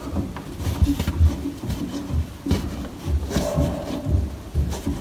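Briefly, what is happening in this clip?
Hand working at a projector's plastic lamp housing close to the microphone: faint clicks, scrapes and rubbing in short bouts.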